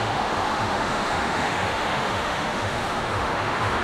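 Steady city traffic: a continuous hiss of car tyres on wet asphalt.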